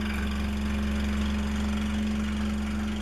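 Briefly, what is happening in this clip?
Excalibur scroll saw running steadily: a constant motor hum that holds one even pitch throughout.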